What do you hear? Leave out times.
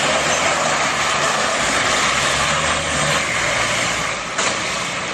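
Motor vehicle engines running, loud and steady.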